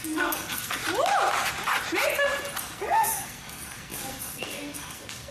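Great Pyrenees mix dog giving three or four short high calls that rise and fall in pitch, the loudest about a second in, the last near four seconds.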